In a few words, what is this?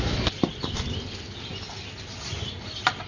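food pouring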